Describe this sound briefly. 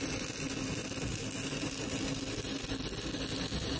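Electric arc welding on a steel pin: the arc's steady crackle and hiss.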